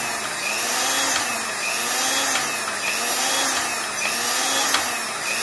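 Domestic sewing machine's electric motor running unmounted, its speed rising and falling about once a second as the foot controller is pressed and eased. It is running normally after the repair for weakness, with a few sharp clicks.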